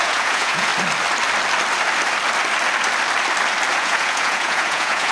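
Audience applauding steadily: many hands clapping at once.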